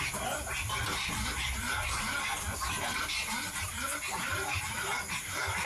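Mini dachshund puppies eating together from a bowl: irregular wet chewing and smacking, with small clicks against the bowl.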